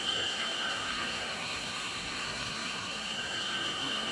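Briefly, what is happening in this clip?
A Rotovac rotary extraction tool working carpet, fed by a truck-mounted hot water extraction machine: a steady high whistling whine of suction.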